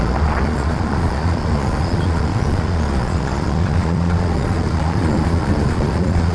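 Insects, crickets or similar, chirring steadily as a faint high buzz over quiet background noise.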